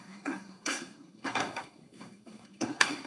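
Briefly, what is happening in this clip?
A metal spatula stirring and scraping diced potatoes, onion and ground spices around a non-stick kadai, giving a run of uneven scrapes and taps against the pan.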